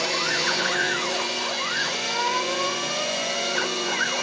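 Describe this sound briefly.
Stepper motors of a homebuilt three-axis CNC router driving its axes: whining tones that sweep up and down in pitch as the axes speed up and slow down, and longer steady tones on constant-speed moves, over a steady hum.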